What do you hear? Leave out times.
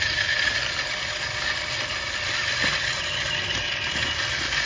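Hitachi Zaxis 360H RC hydraulic excavator's electric hydraulic pump running under load.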